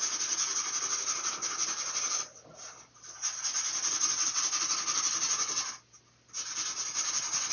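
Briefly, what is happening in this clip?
A marker scribbling and rubbing on a cardboard toilet paper roll as it is coloured in, in spells of scratchy strokes broken by short pauses.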